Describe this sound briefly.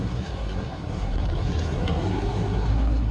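River shuttle boat's engine running with a steady low drone.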